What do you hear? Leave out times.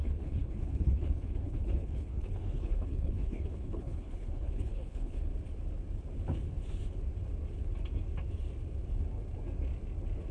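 Passenger train running along the line, heard from inside the carriage: a steady low rumble of the wheels on the rails, with a few sharp clicks here and there.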